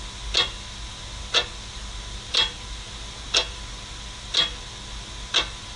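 Clock ticking steadily, one sharp tick about every second, over a low steady hum. Near the end a few piano notes come in.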